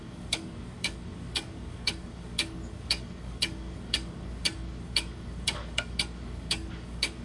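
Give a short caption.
Clock ticking.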